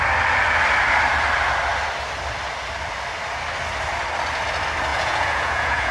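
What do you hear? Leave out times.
An HST (High Speed Train) led by a Class 43 power car passing at speed.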